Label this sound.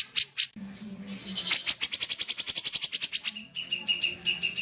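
bulbul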